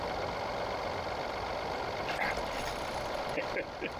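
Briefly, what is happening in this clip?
Steady electric hum of a small boat's bow-mounted trolling motor running.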